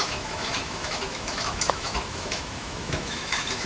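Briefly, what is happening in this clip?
Wire whisk stirring thin cake batter in a glass bowl, the wires clicking lightly and irregularly against the glass.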